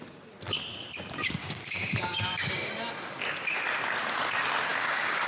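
Badminton rally: a quick series of sharp racket strikes on the feather shuttlecock, with court shoes squeaking on the hall floor. In the second half, a steady rush of applause from the crowd builds as the point ends.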